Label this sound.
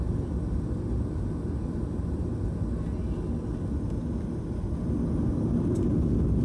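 jet engine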